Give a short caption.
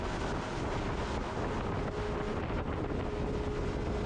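Motorboat engine running steadily underway, a loud even drone with rushing wind and water noise.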